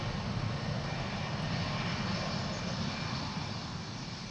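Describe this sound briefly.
Boeing 717's rear-mounted Rolls-Royce BR715 jet engines running: a deep rumble under a steady hiss, slowly growing fainter.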